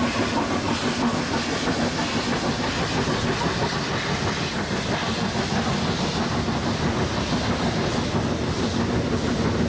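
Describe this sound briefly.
Steam locomotive hauling a long train of open freight wagons past.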